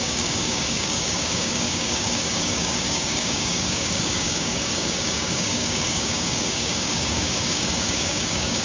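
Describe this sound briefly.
KitchenAid Superba KAWS850LT1 top-load washing machine filling: a steady rush of water pouring into the tub over a full load of clothes.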